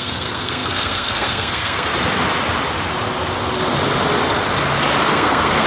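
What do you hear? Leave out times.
Small waves breaking and washing up a sandy beach.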